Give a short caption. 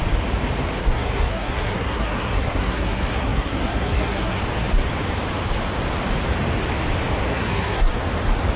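Steady rushing noise of wind buffeting the microphone together with the flow of a shallow river over stones, with a deep rumble underneath and a few brief soft thumps.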